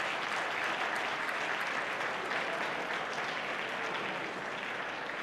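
Audience applauding, a dense patter of many hands clapping that slowly tapers off near the end.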